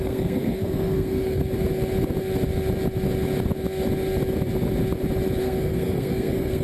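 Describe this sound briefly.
Outboard motor running at a steady throttle, driving a small aluminum skiff under way, with one unchanging droning pitch.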